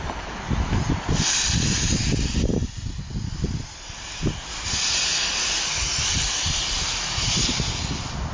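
Narrow-gauge steam locomotive hissing loudly as steam blows from its open cylinder drain cocks. The hiss comes in surges, one about one and a half seconds in and a longer one from about halfway until near the end, over an uneven low rumble.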